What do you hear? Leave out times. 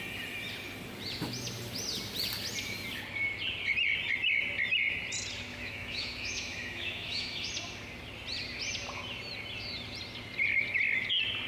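Songbird singing.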